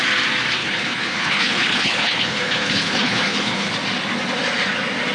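An aircraft passing overhead, heard as a steady rushing engine noise.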